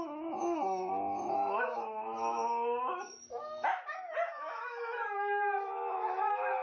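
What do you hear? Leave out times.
Siberian husky howling in long drawn-out notes that glide and waver in pitch.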